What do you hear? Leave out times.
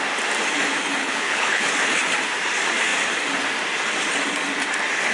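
Railway locomotive moving slowly at close range: a steady running noise of wheels and machinery with a strong hiss.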